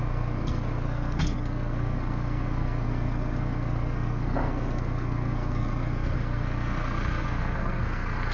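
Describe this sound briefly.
Telehandler's diesel engine running steadily.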